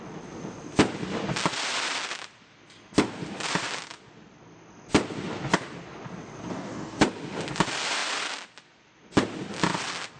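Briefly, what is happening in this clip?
A 500-gram consumer fireworks cake firing its shots one after another.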